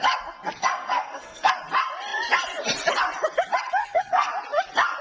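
Dogs barking repeatedly and excitedly as they go after a puppy in a tug-of-war over a toy. About two thirds of the way in comes a quick run of about five short, high yelps.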